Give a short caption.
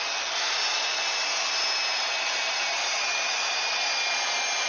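Milwaukee portable band saw running and cutting through quarter-inch aluminum with a fine-pitch blade of about 18 teeth per inch.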